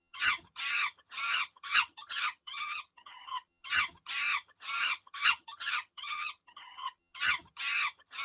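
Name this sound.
animals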